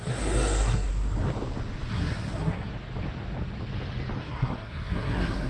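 Wind buffeting an action camera's microphone held out of the window of a moving minivan, a loud rushing noise with heavy low-end flutter.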